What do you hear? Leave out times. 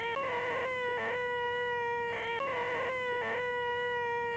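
A man's loud, nasal, high-pitched 'eeeeh' shriek, held on one steady pitch.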